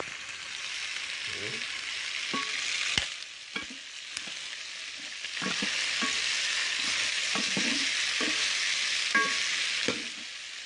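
Chicken pieces sizzling in a metal pan while a wooden spoon stirs them, with scattered knocks of the spoon against the pan. The sizzle gets louder about six seconds in and drops back near the end.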